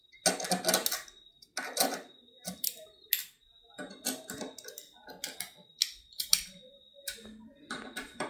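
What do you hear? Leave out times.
Allen key tightening the screws of a Mankeel X5 electric scooter's handlebar clamp: irregular small metallic clicks and scrapes, a dozen or so scattered through the stretch.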